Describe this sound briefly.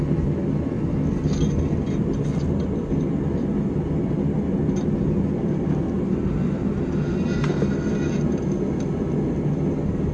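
Steady low roar of a propane gas forge, with a few light metallic clinks from a hot railroad spike being worked in a vise.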